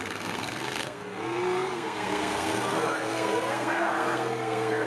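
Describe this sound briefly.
Demolition derby car engines revving hard and dropping back again and again.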